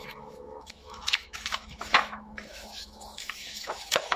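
Pages of a large photography book being turned by hand: paper rustling and flapping in a string of crisp snaps and crackles, the sharpest about two seconds in.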